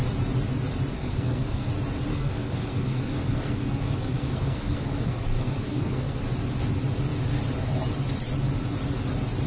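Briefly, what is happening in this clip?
Steady low hum with a few light clicks and taps from small metal tools such as tweezers being handled on a workbench.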